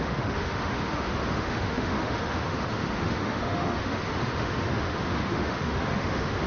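Stream water rushing steadily over rocks in a shallow rocky cascade.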